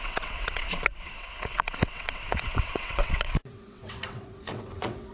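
Heavy rain falling, with many sharp ticks and clicks through it. About three seconds in it cuts off suddenly to a quieter room with a steady low hum and a couple of knocks as a frying pan is set on a gas stove.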